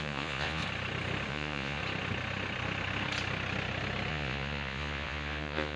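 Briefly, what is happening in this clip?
An engine running steadily at one speed, a low even hum, with a few faint knocks.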